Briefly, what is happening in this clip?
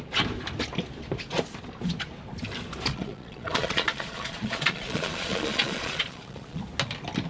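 Irregular knocks and clicks of fishing gear being handled on a boat's deck as a hooked fish is fought and a long-handled landing net is readied.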